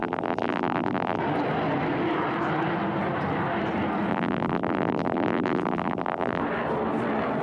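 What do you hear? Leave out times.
Jet noise from a Hawker Hunter flying a display pass: a loud, continuous rushing engine sound.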